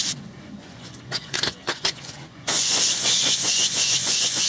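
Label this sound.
airbrush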